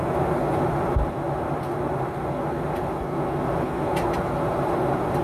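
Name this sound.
vehicle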